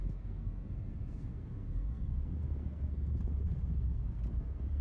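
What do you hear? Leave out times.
Steady low rumble of a car driving, with engine and tyre noise heard from inside the cabin.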